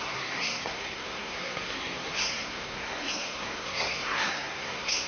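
Birds chirping: short high chirps about once a second, with one longer call falling in pitch a little past the middle, over steady background noise.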